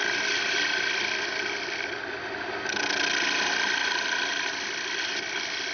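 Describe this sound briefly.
A gouge cutting across the face of a walnut plate spinning on a wood lathe.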